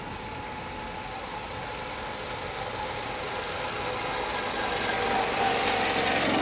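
A small-engined vehicle approaches, its engine growing steadily louder and loudest near the end as it goes past.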